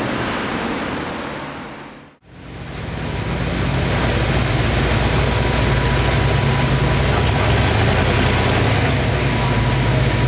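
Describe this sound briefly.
Car engines in street traffic: engines revving and accelerating, their pitch rising over several stretches.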